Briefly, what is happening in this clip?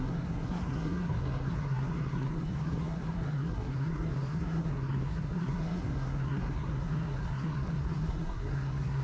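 1968 Chevrolet Camaro's engine and exhaust running steadily while cruising, heard from inside the cabin as an even low drone.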